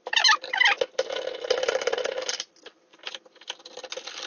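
Hand screwdriver with a nut-driver bit backing a fastener out of a car radiator fan's bracket: about a second of gritty scraping, then a few light clicks and taps of metal on the plastic fan housing.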